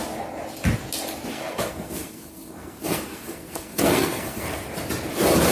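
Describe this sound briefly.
Cardboard shipping box being handled and sealed by hand: scattered knocks, rubs and scrapes on the cardboard.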